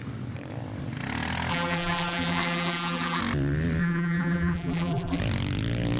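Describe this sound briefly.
Sidecar motocross outfits' engines revving hard on the dirt track, pitch climbing and jumping with throttle and gear changes.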